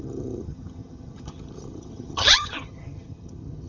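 Domestic cat purring close to the microphone, with one short, high cry that rises and falls about two and a half seconds in.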